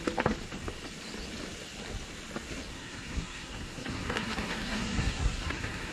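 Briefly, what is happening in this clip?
Mountain bike descending a rocky downhill trail: tyres crunching over stones and the bike rattling under a constant low rumble.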